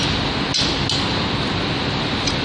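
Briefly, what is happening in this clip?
Small metal parts clicking and clinking as aluminium fittings, screws and a screwdriver are handled on a carbon-fibre frame during assembly: sharp, irregular clicks scattered throughout, over a steady low background hum.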